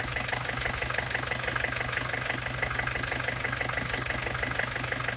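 Renault Master's 2.8 TD S9W four-cylinder turbodiesel idling steadily, with a regular rhythmic beat and no change in speed.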